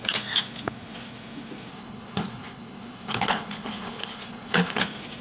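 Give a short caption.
Small stainless-steel tins being set down one by one into a plastic bucket: irregular clicks and knocks of metal against metal and plastic, a few of them sharp and loud.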